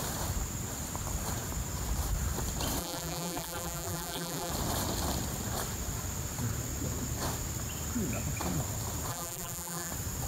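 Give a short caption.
A faint, steady, high-pitched insect chorus, with scattered soft rustles and clicks from people moving over dry leaves and handling a tarp.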